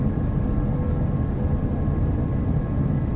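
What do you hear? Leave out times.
Steady roar of cabin noise inside an Airbus A350 in flight, from its Rolls-Royce Trent XWB engines and the airflow.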